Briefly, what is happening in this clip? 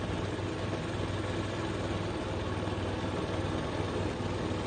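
An engine running steadily at a constant pitch, with no revving.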